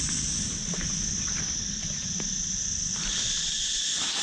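Insects calling in a steady high-pitched drone, with a second, lower drone joining a little after two and a half seconds in; a few faint clicks over it.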